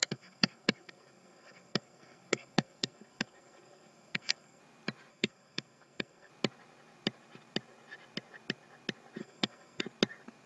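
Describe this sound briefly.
A stylus clicking and tapping against a tablet surface during handwriting.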